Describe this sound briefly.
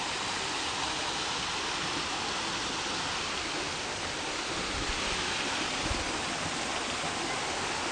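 Small artificial waterfall cascading over a stone wall, a steady rushing splash of falling water.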